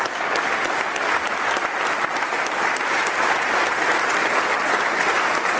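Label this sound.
crowd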